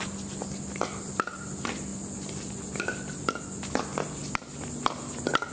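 A pickleball rally: a run of sharp hollow pocks as paddles strike the plastic ball, about half a second to a second apart, some quicker pairs in the net exchanges.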